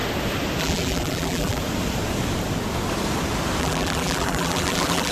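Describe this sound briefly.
Ocean surf: waves breaking and foamy whitewater rushing up and back across the sand close by, a steady loud wash, with wind buffeting the microphone.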